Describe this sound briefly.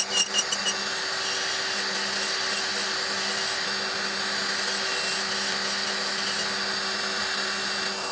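Electric nail drill (pen-style nail machine) running with a steady motor hum as its bit files gel off a fingernail.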